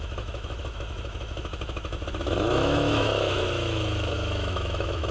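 2001 Mercury 75 four-stroke outboard engine running with its cowling off, revved briefly about two and a half seconds in and then settling back to a steady idle. Its four carburetors have sat with fuel in them for several years, and the owner says they need cleaning again.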